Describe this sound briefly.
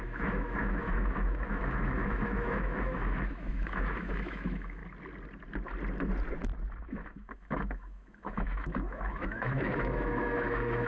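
Water rushing and splashing past a surfboard-mounted camera, with wind buffeting the microphone and the steady whine of a Wavejet electric jet drive.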